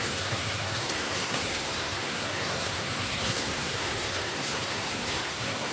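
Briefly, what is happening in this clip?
Shami kebabs shallow-frying in oil in a pan: a steady sizzling hiss with faint crackles.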